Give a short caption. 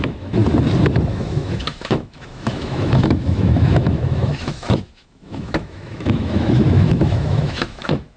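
Skateboard wheels rolling on a plywood bank ramp.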